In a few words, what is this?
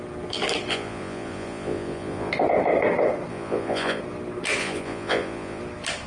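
transmission parts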